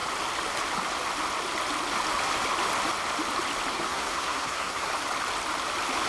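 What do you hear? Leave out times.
Water of a shallow rocky creek rushing steadily over stones.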